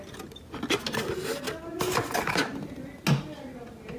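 Plastic clicks and rattles as an ecobee smart thermostat and its white trim plate are handled, with a few sharp clicks between about two and three seconds in.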